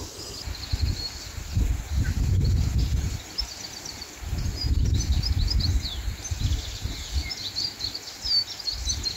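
Small birds chirping and singing in the background. Low muffled rumbles on the microphone come twice, about one and a half seconds in and again about four and a half seconds in, and these are the loudest sounds.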